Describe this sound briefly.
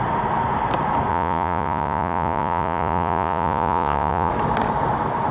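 Steady road and wind noise inside a moving car's cabin.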